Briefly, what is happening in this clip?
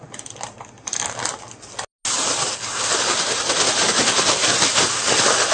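A clear plastic food bag holding raw onion rings and flour crinkling as it is handled.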